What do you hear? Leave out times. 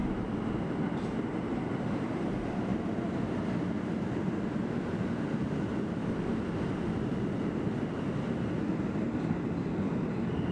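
New York City Subway R160 trains running through an underground station: a loud, steady rumble of cars on the rails.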